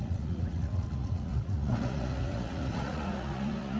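Drag-racing car engine running with a deep rumble, its pitch rising steadily from about three seconds in as it revs up.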